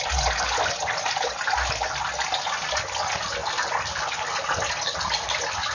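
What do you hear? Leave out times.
Running water splashing steadily.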